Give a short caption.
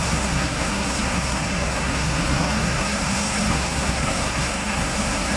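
Foundation-setting rail train's drilling rig and power unit running under load.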